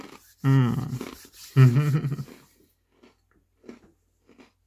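Two short vocal sounds with a bending pitch, each under a second and about a second apart, followed by a few faint clicks.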